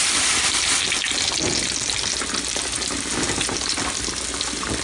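Croaker fillet frying in hot grease in a skillet: a loud burst of sizzling for about the first second as the fish goes in, then a steadier sizzle with small pops.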